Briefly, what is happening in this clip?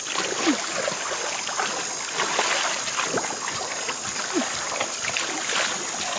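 Shallow muddy water sloshing and splashing as a hoe blade and hands scrape and stir wet mud, with an ongoing trickle of water and many small irregular wet clicks.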